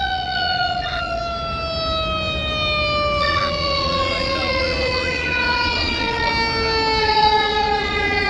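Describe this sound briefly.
Fire engine siren wailing.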